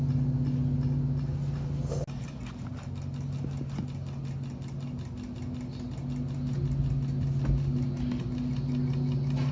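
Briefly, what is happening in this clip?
HEXBUG AquaBot hammerhead shark toy's small motor buzzing steadily as it wags the tail, with a fast, even ticking in the hum.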